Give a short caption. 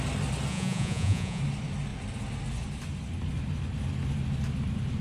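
Third-generation Camaro engine running at idle, heard low beside the car near its exhaust.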